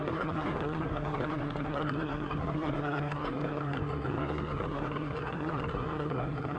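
A DJI Flamewheel 450 quadcopter's brushless motors and propellers running steadily in flight: a loud, even buzz with a steady hum, picked up by a camera mounted on the drone's frame.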